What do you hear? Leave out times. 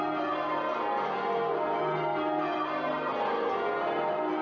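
A ring of ten church bells, a 1945 Taylor ring, being change-rung full circle. The bells strike one after another in continuous rows, each row stepping down in pitch from treble to tenor.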